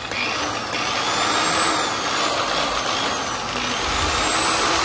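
Stanley electric polisher running free with a foam pad, set to speed 5: a steady motor whir with a high whine that wavers up and down at first, then holds steady from about halfway through.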